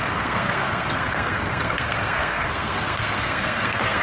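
Ice hockey arena sound during play: a steady noise of skates on the ice and the rink, with a few faint sharp clicks from sticks and puck.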